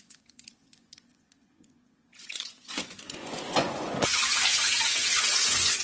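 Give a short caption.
Kitchen work sounds: water running into a sink and rustling of frozen-food plastic bags in a freezer drawer.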